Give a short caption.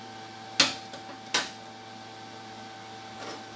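Steady machine hum, with sharp knocks of metal on metal.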